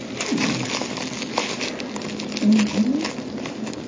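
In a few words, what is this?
bubble wrap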